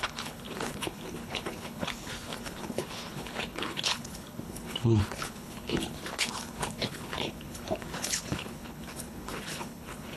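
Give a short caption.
Close-miked chewing of galbi (Korean short-rib meat): many small wet clicks and smacks of the mouth.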